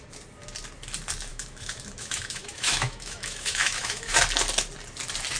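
Foil wrapper of a trading-card pack being torn open and crinkled by hand, a run of crackling rustles that is loudest a little past the middle.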